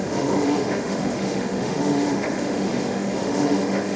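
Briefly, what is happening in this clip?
Gear shaping machine running a cutting test: a steady mechanical noise from the stroking cutter.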